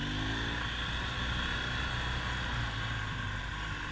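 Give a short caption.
BMW adventure motorcycle engine pulling along a dirt track.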